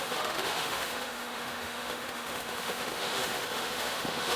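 Ground fountain firework burning, its spray of sparks making a steady hissing rush that grows louder about three seconds in.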